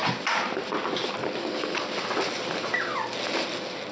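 West Highland White Terrier puppies at play, with a few short sharp sounds in the first second and a short falling whimper about three seconds in.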